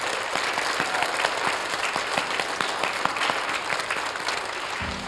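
Audience applauding: many hands clapping together in a steady patter.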